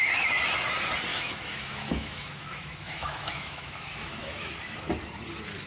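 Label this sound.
RC car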